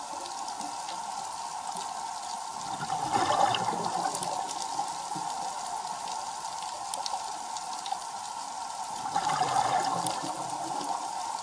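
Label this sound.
diver bubbles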